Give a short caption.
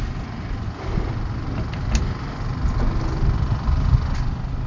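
Steady low rumble of wind on the microphone and water around the kayak, with a few small clicks from the baitcasting reel being handled.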